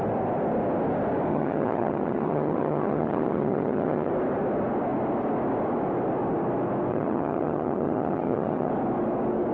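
A pack of race cars running laps on a short oval track, their engines blending into one steady, dense drone.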